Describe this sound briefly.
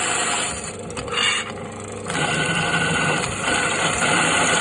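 Drill press motor running steadily while a step drill bit cuts holes in an aluminium pedal enclosure.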